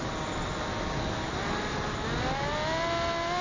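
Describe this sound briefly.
Electric brushless motor and propeller of a Zagi flying wing (Turnigy 3900kv) under a steady rush of wind on the onboard camera's microphone.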